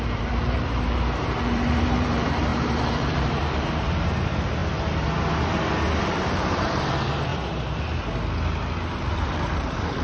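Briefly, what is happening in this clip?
Vintage diesel tractor engines driving past one after another, a loud, low running sound that swells as each tractor comes by.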